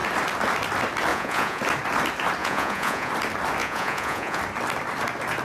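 An audience applauding, steady and loud.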